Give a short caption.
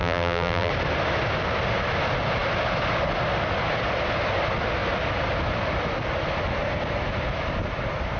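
Airbus A320-232 jet engines (IAE V2500) on the landing rollout: a faint whine.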